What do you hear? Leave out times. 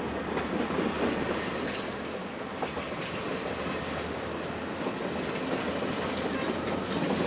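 Passenger cars of a CSX office-car train rolling past at speed: a steady rumble with the clatter of steel wheels over the rail joints.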